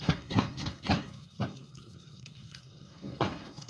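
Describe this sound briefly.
Chef's knife chopping onion on a plastic cutting board.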